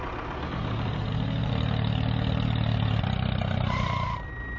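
Tractor engine running steadily, its low hum growing heavier about half a second in. Near the end a two-tone reversing beeper sounds, alternating a low and a high beep.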